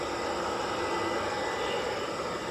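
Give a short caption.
Boeing 787-9 airliner's jet engines running at taxi power.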